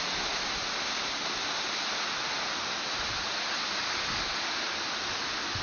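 A roughly 30 m plunge waterfall pouring down a near-vertical rock wall, heard from its foot as a steady, even rush of falling water and spray.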